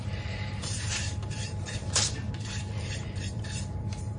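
Soft, repeated swishing strokes of a bristle pastry brush sweeping dry flour off the crust of a proofed spelt sourdough loaf, a stroke every half second or so.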